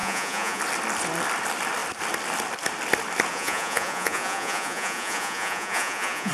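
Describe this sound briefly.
A large audience applauding at the close of a speech.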